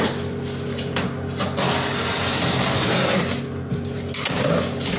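Packing tape being cut and pulled open along the top seam of a large corrugated cardboard box: a long scraping, tearing stretch in the middle, with a few sharp knocks on the cardboard, the loudest near the end.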